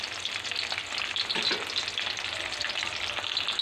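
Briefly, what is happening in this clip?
An egg frying in hot oil in a steel wok: steady sizzling with many sharp spitting pops.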